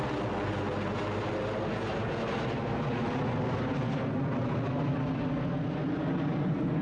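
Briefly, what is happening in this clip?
Formation of Blue Impulse Kawasaki T-4 jet trainers passing overhead.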